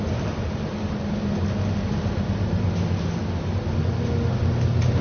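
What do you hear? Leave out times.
Steady engine and running noise inside the lower deck of London bus T310 while it is in service.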